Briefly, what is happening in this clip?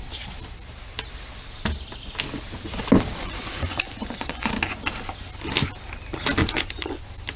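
Scattered light clicks and knocks of handling an idle chainsaw by hand, irregular and well spaced.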